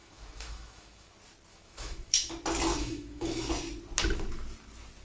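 A parcel being opened: packing tape slit with a utility knife, then the tape and wrapping torn and rustled by hand, with loud ripping bursts from about two seconds in.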